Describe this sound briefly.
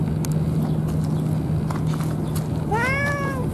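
Tabby cat meowing.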